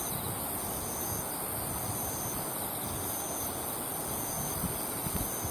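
Insects chirring steadily in a continuous high-pitched drone over an even outdoor hush, with a few low bumps on the microphone near the end.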